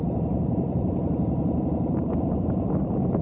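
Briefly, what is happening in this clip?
Yamaha Bolt's air-cooled V-twin running at low road speed, heard as a steady low rumble through a helmet-mounted microphone.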